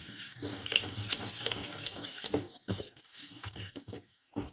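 A spoon stirring thick, wet green-corn pamonha batter in a bowl: an uneven sloshing stir with scattered taps and scrapes of the spoon, easing off near the end.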